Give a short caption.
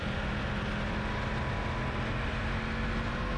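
Yamaha FZ-10 motorcycle's crossplane inline-four engine running while riding, its pitch rising and falling slowly with the throttle, under a steady rush of wind noise.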